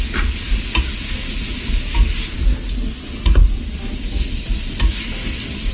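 Chicken and shrimp sizzling steadily in hot oil as they are stir-fried, the spatula clicking and scraping against the pan every so often, with one heavier knock about three and a half seconds in.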